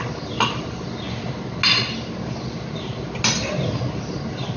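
A metal utensil clinking against a white ceramic baking dish while tossing sliced jiló with flour and salt: four sharp clinks, the loudest about one and a half seconds in.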